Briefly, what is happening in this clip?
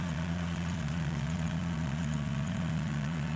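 Kubota L5018 tractor's diesel engine running steadily at constant speed while driving a rotary tiller through wet paddy soil.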